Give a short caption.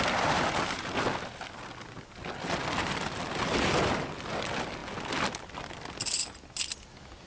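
Plastic ground-cloth tarp rustling and flapping as it is shaken open and spread on the forest floor.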